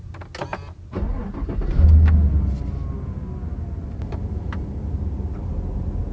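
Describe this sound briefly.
Car engine started with a push-button: a few light clicks.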